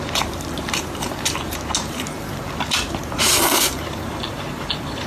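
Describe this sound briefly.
Close-miked eating of steamed scallops with garlic glass noodles: chewing, wet mouth smacks and slurps of the noodles off the shell, coming irregularly.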